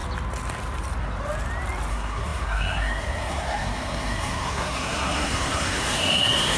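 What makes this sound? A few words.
RC helicopter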